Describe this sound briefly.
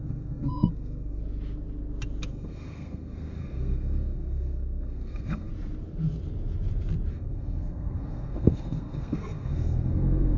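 1.6-litre four-cylinder turbo diesel of an Audi A3 30 TDI running under way, with low road and tyre rumble from inside the car.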